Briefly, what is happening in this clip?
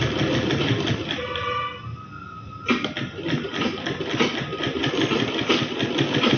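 Sewing machine stitching through fabric with a rapid, even ticking of the needle.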